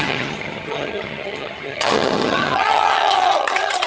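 A nine-pin bowling ball lands on the lane and rolls with a low rumble, then about two seconds in crashes sharply into the pins, followed by voices.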